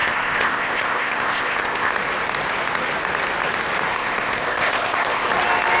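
An opera audience applauding a curtain call: dense, steady clapping from many hands, with a few voices calling out above it near the end.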